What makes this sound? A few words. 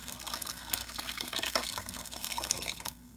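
pouring water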